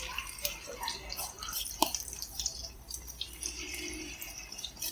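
Vegetable-batter patties frying in hot oil in a pan, a steady sizzle and crackle as spoonfuls of batter go into the oil. A single sharp click about two seconds in.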